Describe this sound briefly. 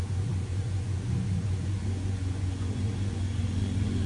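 Steady low droning hum.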